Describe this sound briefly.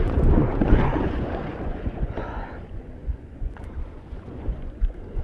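White-water river rushing and splashing around a kayak as it is paddled, with water and wind buffeting the camera's microphone.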